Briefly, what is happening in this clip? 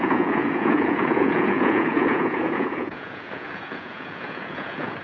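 Galloping horses pulling a runaway stagecoach: a dense, steady rumble of hooves and wheels.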